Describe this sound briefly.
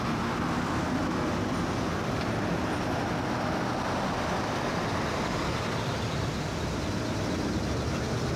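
Freight train boxcars rolling past a grade crossing, a steady rumble of wheels on rail.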